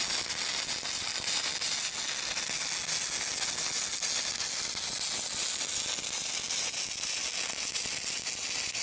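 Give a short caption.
Stick-welding arc from a 1/8-inch 7018 electrode at about 115 amps, burning steadily with a continuous hiss as a fill pass is laid on thick-walled 2-inch schedule 160 pipe.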